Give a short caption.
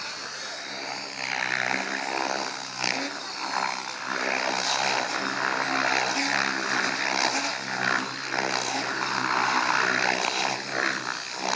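Thunder Tiger Raptor E700 electric RC helicopter flying 3D aerobatics: the rotor blades' whoosh and the electric motor and gearbox whine, shifting in pitch and swelling and fading in loudness as it manoeuvres.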